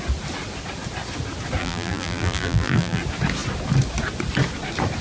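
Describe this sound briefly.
Shiba Inu panting quietly and snapping at the air.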